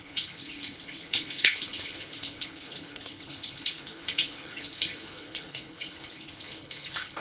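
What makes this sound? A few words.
toilet bowl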